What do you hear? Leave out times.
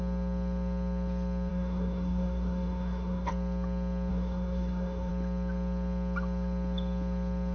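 Steady electrical mains hum.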